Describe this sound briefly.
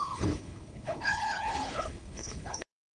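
Brown-tabby-and-white kitten meowing in protest at being picked up for a vet trip.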